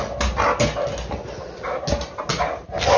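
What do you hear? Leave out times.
Dog with a rubber ball in its mouth: scattered clicks and taps as it moves about.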